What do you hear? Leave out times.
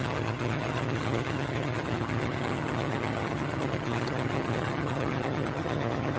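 Tank's diesel engine running steadily, heard from on the tank.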